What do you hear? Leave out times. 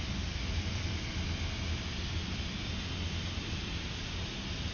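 Fine copper wire annealing and tinning machine running: a steady low hum with an even hiss over it.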